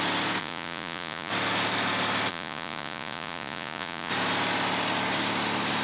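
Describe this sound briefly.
Wirtgen W 2000 cold milling machine's diesel engine running.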